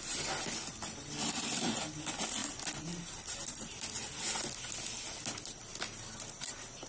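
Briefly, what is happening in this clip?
Packing tape being picked at and torn off a cardboard box, ripping and crinkling, with many sharp irregular snaps and taps on the cardboard.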